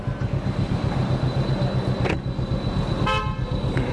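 Kawasaki Ninja 300 motorcycle running on the road with a steady low rumble of engine and road noise, and a short vehicle horn honk about three seconds in.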